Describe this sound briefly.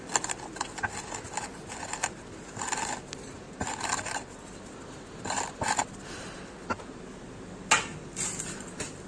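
Kitchen utensils knocking, clinking and scraping irregularly.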